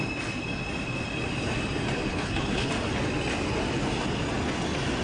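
New York City subway train running on its rails after the doors close, a steady rumble of wheels on track with a high whine that fades over the first couple of seconds.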